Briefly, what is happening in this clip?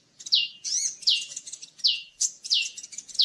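Bird-lure recording of ciblek (prinia) and kolibri (sunbird) calls.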